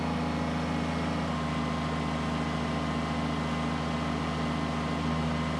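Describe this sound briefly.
Kubota BX compact tractor's three-cylinder diesel engine idling.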